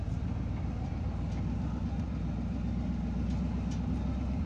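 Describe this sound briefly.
Off-road vehicle driving slowly over a rough dirt trail: a steady low engine and road rumble, with scattered clicks and knocks as it goes over the bumps.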